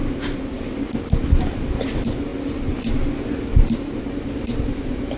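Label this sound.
computer mouse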